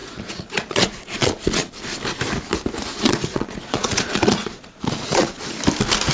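A folding pocket knife slitting the packing tape on a cardboard box, with irregular scrapes, clicks and taps of blade and cardboard. Near the end the flaps are pulled open and crumpled packing paper crinkles.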